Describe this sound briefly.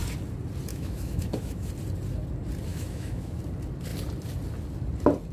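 Soil rustling and crumbling as bok choy plants are pulled by hand from potting soil in a plastic tray and shaken off, over a steady low rumble.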